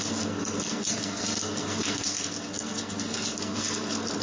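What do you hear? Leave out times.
Baking paper rustling and crinkling under gloved hands pressing bread dough flat and out to the edges of the sheet, with a steady low hum underneath.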